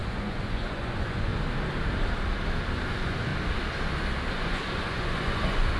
Ln., Guangming St., Yuanlin City - Walking in a small alley
Walking in a small alley